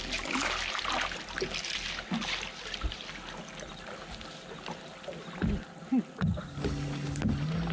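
Water slapping against a bass boat's hull, with wind on the microphone. A few sharp knocks come a little past the middle, and a steady low hum starts about six and a half seconds in.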